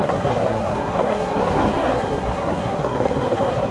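Train running along the track, heard from inside the carriage: a steady rumble of wheels on rail.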